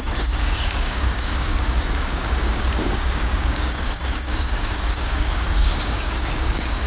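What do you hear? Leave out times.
Songbirds singing in a quiet wood.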